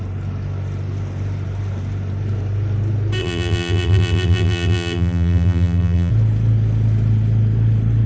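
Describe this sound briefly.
Auto-rickshaw engine running with a steady low hum while driving through floodwater.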